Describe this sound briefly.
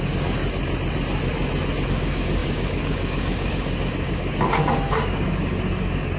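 Farm tractor engine running steadily at idle.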